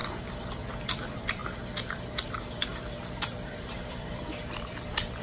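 A person chewing shrimp close to the microphone, with irregular sharp wet clicks and smacks of the mouth.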